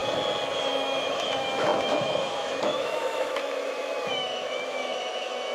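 Electric hand mixer running steadily with a high motor whine as its beaters work thick cassava-flour dough in a metal pot. It switches off with a click near the end.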